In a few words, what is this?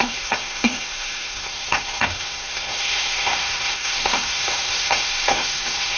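stir-frying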